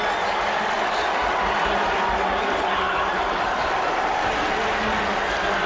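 College football stadium crowd cheering steadily after a touchdown.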